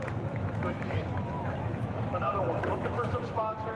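Indistinct talk of spectators near the camera over a steady low rumble.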